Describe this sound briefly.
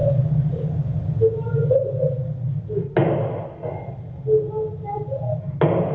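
Low-fidelity audio recording of a shooting, with a steady hum.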